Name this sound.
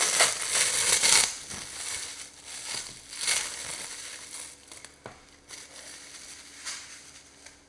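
cling film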